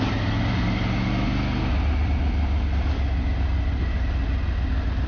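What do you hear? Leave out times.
Vehicle engine running on an off-road drive.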